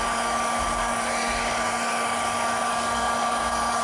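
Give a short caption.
Handheld blow dryer running steadily with a motor whine, its air blown across wet pour paint to push the bloom out into petals.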